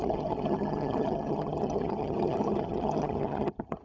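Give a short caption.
Aquarium water gurgling and trickling with a steady hum, as from a tank filter running.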